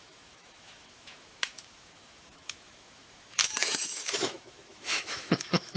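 Two light plastic clicks, then from about halfway a burst of clattering and rattling with scattered clicks after it. These come from the opened Astro 40SLMAX LED work light's plastic housing and lens strip being handled.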